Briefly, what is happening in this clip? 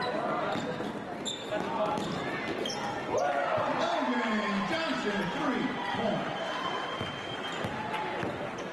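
Basketball game in a gym: a ball bouncing on the court as it is dribbled, with players' and spectators' voices echoing in the hall.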